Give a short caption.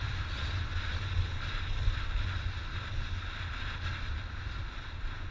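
Honda XR600 enduro motorcycle being ridden, its air-cooled single-cylinder four-stroke engine running steadily under wind noise on the microphone.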